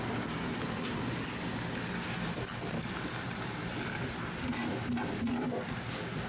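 Small knife scraping and cutting through a rockfish on a wooden cutting board, with short scratchy clicks, over steady street noise.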